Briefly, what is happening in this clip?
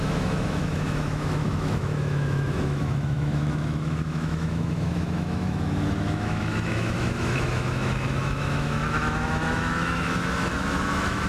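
Yamaha MT-03 motorcycle's parallel-twin engine running under way.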